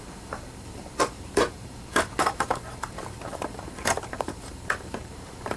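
Scattered sharp clicks and taps of small plastic toys being handled: the hinged plastic door of a toy playset swung open and toy pet figures set down. A quick cluster of taps comes about one and a half to two and a half seconds in, the loudest of them about two seconds in.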